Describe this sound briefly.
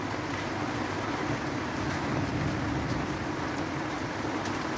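Heavy rain mixed with hail falling steadily on trees and ground.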